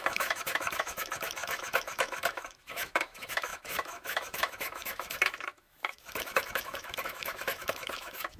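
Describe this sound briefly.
Power drill boring a hole into the wooden workbench board and driving in the fixing screw.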